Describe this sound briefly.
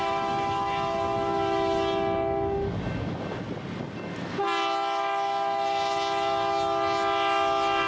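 BNSF GE C44-9W diesel locomotive's multi-chime air horn sounding the grade-crossing signal, long, long, short, long, the last blast held longest.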